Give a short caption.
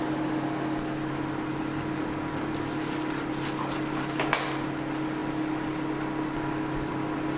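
Steady hum of kitchen machinery, like a running fan, holding two low tones. A few sharp clicks and taps come from utensils being handled at the grill.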